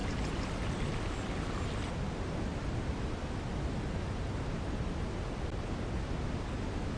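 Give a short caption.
Steady rushing of a tall waterfall plunging into a pool.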